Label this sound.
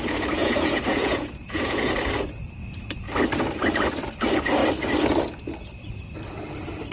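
RC crawler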